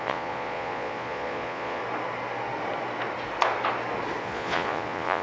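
Conveyor dryer running: a steady fan-like whir with a low hum underneath, and a few light clicks.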